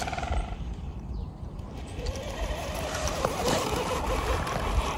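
RC crawler's electric motor and geared drivetrain whirring as its tyres churn through deep snow, growing louder from about two seconds in, with irregular crunching of snow. A short buzzing tone sounds right at the start.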